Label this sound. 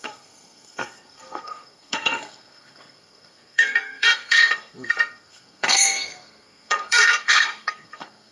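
metal parts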